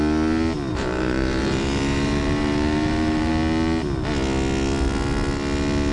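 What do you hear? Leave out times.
A Grom-clone minibike's small single-cylinder engine accelerating while riding.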